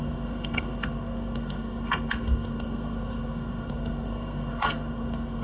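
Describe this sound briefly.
Computer keyboard and mouse clicks.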